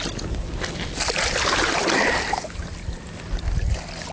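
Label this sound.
water splashing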